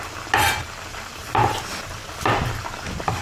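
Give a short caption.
Chef's knife cutting small tomatoes into chunks on a wooden chopping board.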